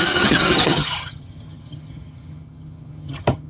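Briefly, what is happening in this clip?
Cordless power screwdriver driving a screw to mount a pushbutton switch bracket on a wall: several short bursts.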